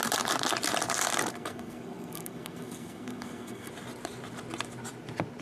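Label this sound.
foil wrapper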